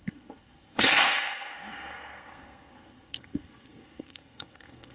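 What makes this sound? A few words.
rifle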